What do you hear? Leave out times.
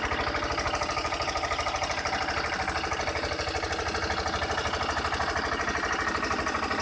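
Bitumen emulsion sprayer with compressor running steadily while spraying through a hand lance, its engine pulse under a constant spray hiss.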